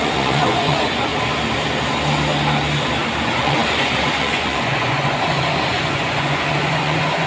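Sawmill's stationary engine running steadily, with a deeper tone that swells and fades every second or so.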